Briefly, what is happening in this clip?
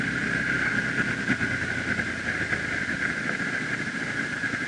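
Hero XPulse 200 4V's single-cylinder engine running as the motorcycle rides a gravel track, with a steady high whine over the engine hum.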